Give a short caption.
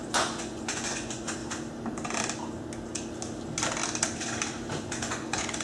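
Computer keyboards being typed on, in several spells of quick key clicks with pauses between, over a steady low electrical hum.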